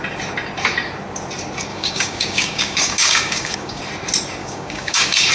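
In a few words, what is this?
faucet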